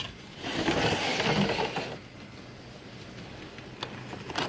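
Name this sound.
model train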